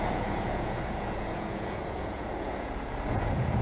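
Dump truck's diesel engine running as the truck creeps into position on sand, heard with rumbling vehicle noise from the outside of the truck. The low rumble grows louder about three and a half seconds in.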